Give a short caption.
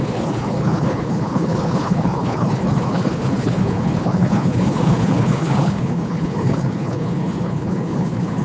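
A car driving along a road: steady engine and tyre noise without any sudden events.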